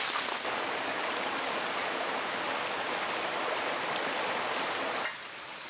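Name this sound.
stream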